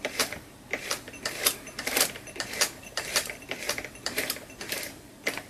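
Singer 320K sewing machine being turned over slowly, its needle bar and reassembled needle clamp moving up and down. The mechanism gives light, irregular clicks about twice a second, coming quicker near the end.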